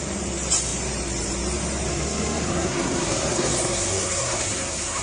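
Diesel engine of a Hino FM 260 JW truck loaded with an excavator, running as the truck moves past close by: a steady low rumble with a hum above it, easing about three seconds in.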